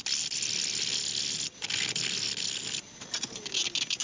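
A large metal file rasping along the edge of a 3D-printed plastic helmet, knocking down sharp edges. Two long strokes, then several short quick ones near the end.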